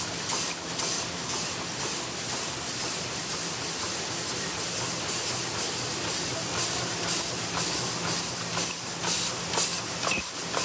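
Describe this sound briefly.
Many paper cup and bowl forming machines running together on a factory floor.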